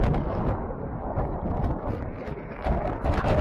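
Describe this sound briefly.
Breaking surf churning and splashing right over an action camera held at the water's surface while body-surfing a wave: a loud, low rushing wash of water.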